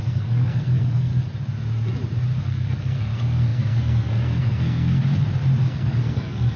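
A steady low rumble of outdoor background noise, with no speech over it.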